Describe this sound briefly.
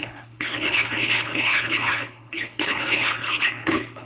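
Metal spoon stirring thick pizza sauce in a ceramic bowl.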